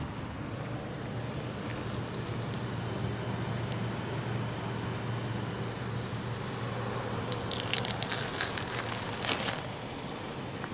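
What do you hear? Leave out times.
Steady road traffic noise with a low, even hum.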